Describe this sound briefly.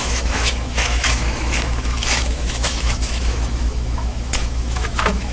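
Thin rumali roti flatbreads being lifted, folded and torn by hand: soft rustling with many scattered sharp crinkles, over a steady low hum.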